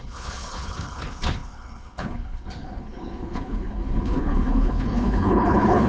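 The doors of Hankai Tramway car 162, a tram built in 1928, close with a few sharp knocks in the first two seconds. The tram then pulls away, its motors and wheels growing steadily louder as it gathers speed past.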